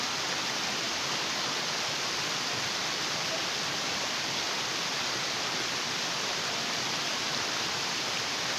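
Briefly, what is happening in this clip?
Stream water rushing over sloping rock slabs and down small cascades, a steady, unbroken rush.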